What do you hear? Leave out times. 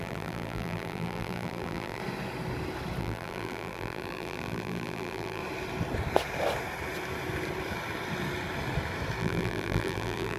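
Kubota M6040SU tractor's four-cylinder diesel engine running steadily under load as it pulls a rotary tiller through flooded paddy mud, its hum wavering slightly in pitch and growing a little louder as the tractor nears.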